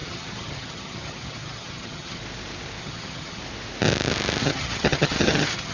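Steady hiss, then about four seconds in a sudden louder rustling with scattered knocks and crackles: handling noise of a smartphone being picked up and moved.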